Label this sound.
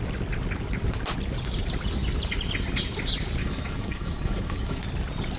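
bonfire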